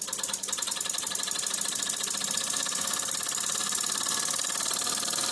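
Burnac Vulcan model steam engine running on compressed air at about 10 psi: a rapid train of exhaust beats that starts slow as the flywheel is flicked and quickly speeds up into a fast, steady beat. The engine is running in its new bronze crankshaft bearings and sounds quite good.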